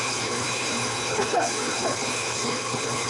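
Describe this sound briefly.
KitchenAid stand mixer running steadily, its beater working dry ingredients into cake batter.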